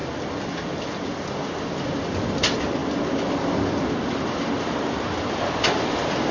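Steady hiss of outdoor background noise, with two sharp clicks about three seconds apart.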